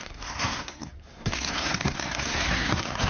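Plastic crisp packets crinkling and rustling as they are handled and pulled out of a cardboard box, with a brief lull near the middle.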